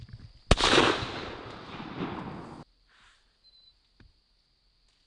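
A single shotgun blast about a second in, its echo ringing out for about two seconds before cutting off abruptly; faint small ticks follow.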